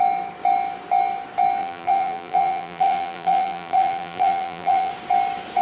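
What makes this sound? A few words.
level crossing bell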